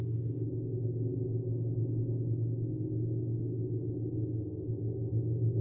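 Large hanging gong played with soft, repeated strokes of a felt-headed mallet, holding a deep, pulsing drone that swells louder about five seconds in.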